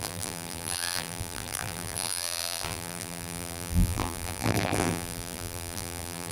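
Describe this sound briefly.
Handheld drill-driver running in three short bursts.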